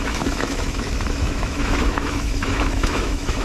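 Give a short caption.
2021 Santa Cruz 5010 mountain bike ridden along dirt singletrack: knobby tyres rolling over the trail, with frequent knocks and rattles from the bike over bumps. A steady low rumble of wind on the microphone runs under it.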